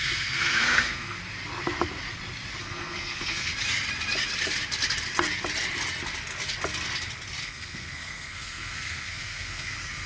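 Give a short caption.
Cars driving past.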